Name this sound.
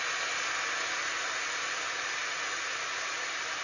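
hot-air blower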